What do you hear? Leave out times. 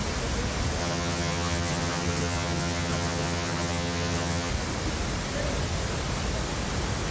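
Niagara's Horseshoe Falls up close: a loud, steady rush of falling water, heaviest in the deep low end.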